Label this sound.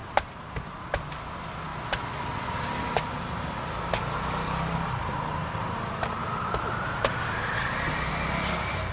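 cleaver chopping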